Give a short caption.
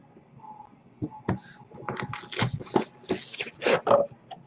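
Cardboard trading-card boxes handled on a desk: irregular rustling and scraping as boxes are picked up, shuffled and moved.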